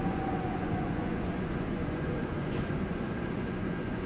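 Seoul Subway Line 5 5000-series electric train running, heard from inside the passenger car as it slows along the station platform: a steady low rumble of wheels on rail with a faint whine from the drive.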